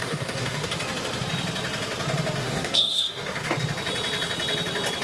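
Onion pakoras deep-frying in a large kadai of hot oil, sizzling steadily, with a short drop a little past halfway.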